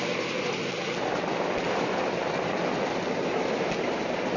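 Loud, steady roar of a large, packed crowd, many voices blending into one continuous din.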